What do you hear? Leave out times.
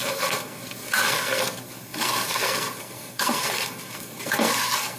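A CVT clutch being turned by hand to work a drive belt back up into its sheaves: scattered clicks and knocks of metal parts with rubbing between them.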